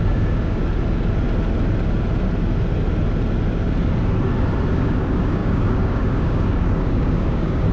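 Helicopter cabin noise in flight: the turbine engine and main rotor making a loud, steady drone heard from inside the cabin.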